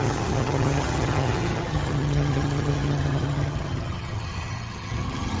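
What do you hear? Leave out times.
CAT D6R XL bulldozer's diesel engine running steadily while the dozer pushes earth.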